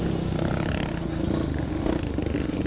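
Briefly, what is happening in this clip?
Yamaha Raptor 700R sport quad's single-cylinder engine running hard at riding speed, its pitch rising and falling again and again as the throttle is worked, heard close up from the rider's seat.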